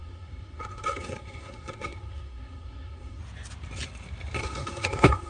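A concrete paving slab being pried up and tilted on edge: gritty scrapes and clinks of stone against stone and gravel. Two heavy thumps come about five seconds in.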